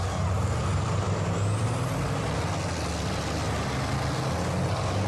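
A heavy off-road trial truck's engine running loud and steady, a low droning note under a wash of noise, as the truck churns through deep mud.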